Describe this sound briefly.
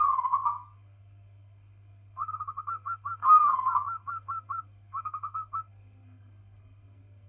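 A local zebra dove (perkutut) singing.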